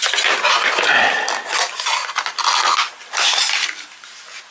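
Cardboard packaging being handled: scrapes, rustles and light clicks as a white cardboard insert is worked loose and lifted out of the box, dying away near the end.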